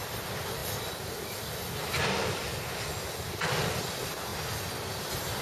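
Freight train of autorack cars rolling past with a steady low rumble of wheels on rail, wind buffeting the microphone. Two louder metallic clanks from the wheels come about a second and a half apart, a little past the middle.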